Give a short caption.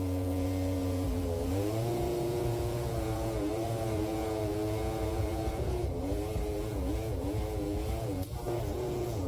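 Mini jetboat's two-cylinder two-stroke engine running hard.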